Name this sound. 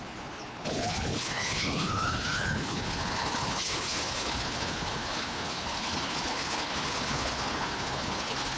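fire engine siren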